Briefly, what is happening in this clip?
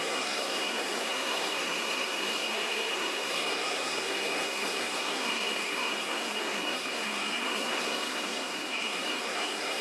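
A blower motor starts up.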